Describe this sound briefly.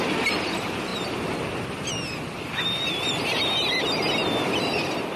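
Gulls calling a few times, short runs of high, sliding cries, over small waves washing steadily onto a sandy shore.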